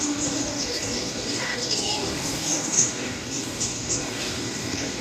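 Small birds chirping in the background: many short, high-pitched chirps scattered through, over a faint steady low hum.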